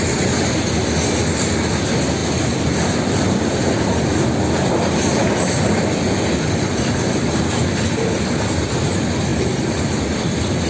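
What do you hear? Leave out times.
Freight train cars rolling past close by: a loud, steady rumble of steel wheels on rail that does not let up.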